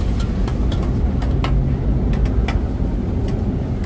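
Steady low rumble of road traffic and motorbikes, with scattered sharp clicks and clinks of utensils and dishes at the stall.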